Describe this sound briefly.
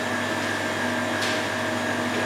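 A steady machine hum with several steady tones, like a ventilation fan or air conditioner running.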